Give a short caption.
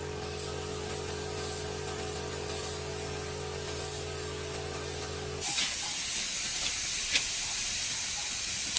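Air-fed gravity-cup spray gun hissing as it sprays finish onto wooden wall planks, over a steady hum.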